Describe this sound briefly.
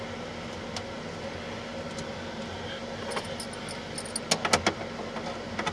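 Small metallic clicks and rattles from hands and a tool working at a blade fuse block's terminals and clear cover.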